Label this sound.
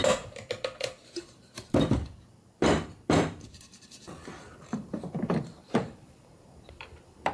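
spatula on bowl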